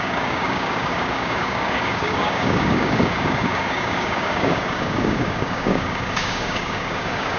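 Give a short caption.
Semi truck's diesel engine running steadily while its raised rear wheels spin in gear.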